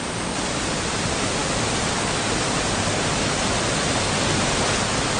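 Waterfall pouring over rock ledges into a pool, a loud, steady rush of white water heard from right beside the falls.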